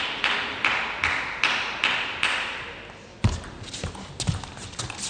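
A table tennis ball bounced over and over at an even pace, about two and a half times a second, each bounce ringing in the hall. About three and a half seconds in, a sharp hit starts a fast rally of bat-and-table clicks.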